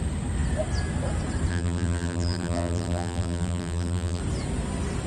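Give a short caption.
Outdoor countryside ambience.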